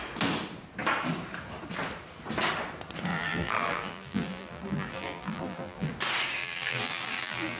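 Scattered wooden knocks and clatter of plywood parts being handled, then an aerosol spray can hissing steadily for about a second and a half near the end.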